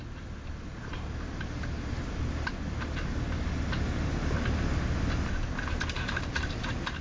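Light metallic clicks and ticks of bolts and nuts being fitted to a motorized bicycle's engine mount, coming thicker in the last couple of seconds, over a steady low rumble that grows louder over the first few seconds.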